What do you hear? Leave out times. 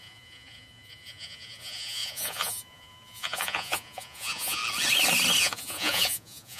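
Axial SCX24 1/24-scale crawler's small brushed electric motor and gears whirring in several short bursts as it is driven up a rock crack, tires scrabbling on the rock.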